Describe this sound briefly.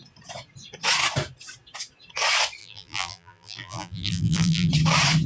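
Hand plastering tool scraping wet putty (skim coat) onto a concrete wall edge in short strokes, each a brief rasp.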